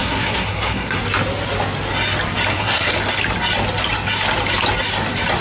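Milky liquid poured in a thin stream into a stainless-steel bowl of raw pandan custard mixture while a wire whisk stirs it, with light, scattered clicks of the whisk against the bowl.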